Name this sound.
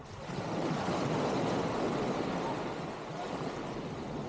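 ocean waves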